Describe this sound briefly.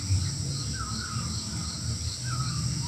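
Stone roller worked back and forth over a flat grinding stone, crushing whole spices with a low scraping sound that comes and goes. Crickets chirr steadily and a bird calls again and again behind it.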